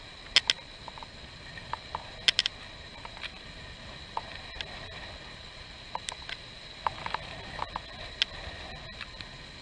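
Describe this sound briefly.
Bicycle coasting downhill at speed: steady wind and road rumble under a thin, steady high whine.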